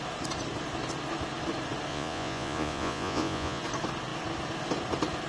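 Steady mechanical drone of a bridge girder erection machine running as its hydraulic front support leg folds up, with a few light knocks in the second half.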